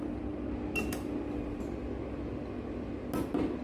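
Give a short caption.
Dental-chair DC solenoid valve clicking as its coil is switched on and off by tapping the supply wire: the plunger snaps open and drops back shut. There is a single click.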